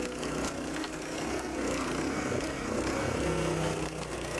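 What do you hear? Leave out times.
Split-Fire 3255 log splitter's small gas engine running steadily as the hydraulic wedge works through logs, with wood cracking and splitting apart.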